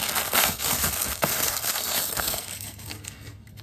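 Clear plastic packaging bag crinkling loudly as hands open it and pull out a plastic claw hair clip, dying down near the end.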